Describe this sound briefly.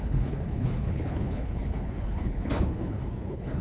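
Container freight wagons rolling past close by: a steady low rumble with scattered sharp clacks and knocks.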